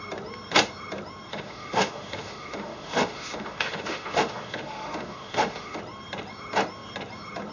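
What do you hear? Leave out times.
Epson WF-3540 inkjet printer printing a page.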